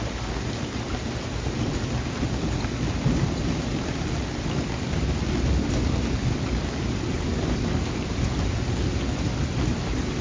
Soundscapes > Nature
STORM-Samsung Galaxy Smartphone Heavy Rain, Rumbling Thunder, Two Loud Rumbles Nicholas Judy TDC
Heavy rain and thunder rumble. Two loud rumbles.
rain, loud